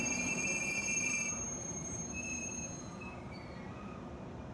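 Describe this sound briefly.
Green JR 113 series electric train running along the platform.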